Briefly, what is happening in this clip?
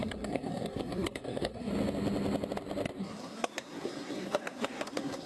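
Quadcopter's electric motors and propellers buzzing steadily as it hovers.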